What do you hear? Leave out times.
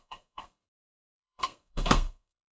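Handling clicks and knocks of a project box and its cold shoe adapter being fitted to a metal cold shoe mount.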